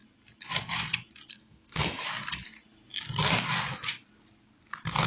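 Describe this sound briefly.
A knife slicing through a head of raw cabbage held in the hand.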